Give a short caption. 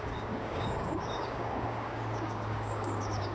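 Several small birds chirping and singing over a steady outdoor hiss.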